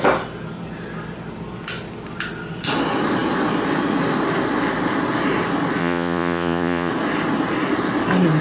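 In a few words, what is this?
kitchen torch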